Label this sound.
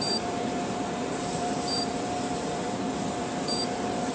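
robot beeper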